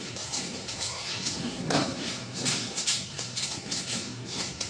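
Several 3x3 Rubik's cubes being turned fast by hand, their plastic layers clicking and clacking irregularly, with a louder clack about two seconds in.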